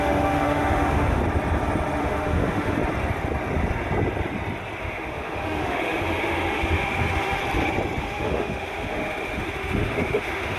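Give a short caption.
John Deere 4020's gasoline inline six-cylinder engine running at low speed as the tractor is driven.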